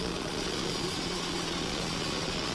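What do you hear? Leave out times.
Steady mechanical hum with a rushing noise, broken by a few light clicks.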